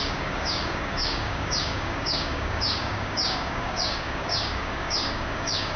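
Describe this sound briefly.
A bird calling over and over in the background.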